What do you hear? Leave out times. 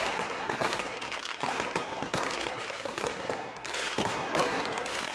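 Firework fountains (ground volcanoes) spraying sparks with a steady loud hiss.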